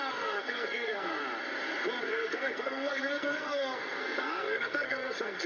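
A football commentator's voice continuing over steady stadium crowd noise in a match broadcast.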